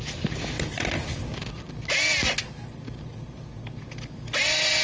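Cordless PVC pipe shear running in two bursts while cutting PVC pipe: a short whine about two seconds in that drops in pitch as it stops, then a longer steady whine from about four and a half seconds in. A few light clicks come before them.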